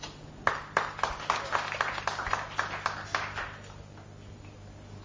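Scattered hand clapping from a small audience, a few sharp claps a second, starting about a second in and dying away after about three seconds.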